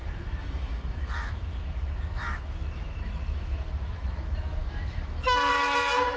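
Locomotive horn sounding one loud blast of under a second, starting suddenly about five and a half seconds in, over a steady low rumble of a passing freight train.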